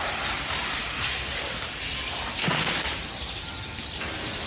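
Water from a garden hose spraying onto an elephant's hide, a steady hiss and spatter, with one sharp slap about two and a half seconds in.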